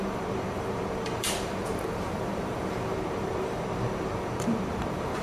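Steady hum of room noise, like a fan or air conditioner, with one sharp click about a second in and two fainter clicks near the end.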